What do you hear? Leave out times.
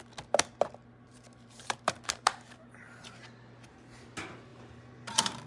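Plastic disc cases clicking and clattering as they are handled and opened.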